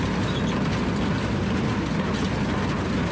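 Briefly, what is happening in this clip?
John Deere 4020 six-cylinder diesel tractor engine running steadily under load while pulling a corn picker.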